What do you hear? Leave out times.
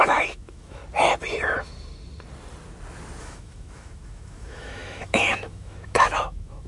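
A man whispering a few short phrases, with pauses between them.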